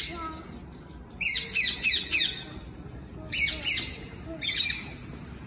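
Birds calling: short, sharp chirps that slide down in pitch, coming in runs of three or four, with quiet open-air background between them.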